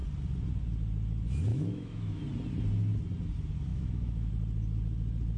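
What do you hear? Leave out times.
Dodge Magnum's Hemi V8 heard at the tailpipes through its aftermarket exhaust.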